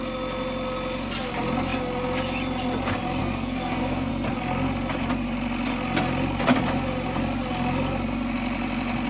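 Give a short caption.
JCB 3DX Xpert backhoe loader's 49 hp diesel engine running steadily while the backhoe digs.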